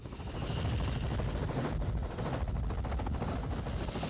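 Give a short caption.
Westland Sea King helicopter running on a carrier flight deck: its twin turbine engines whine and its rotor blades chop fast and steadily. A jet's roar is cut off abruptly a moment in.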